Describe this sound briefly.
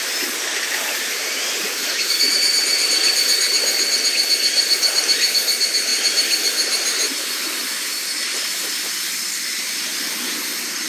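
Insects singing.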